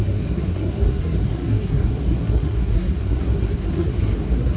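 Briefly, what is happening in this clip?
Boeing 737-700 cabin noise while taxiing: a steady low rumble from the engines at taxi power and the wheels rolling on the taxiway.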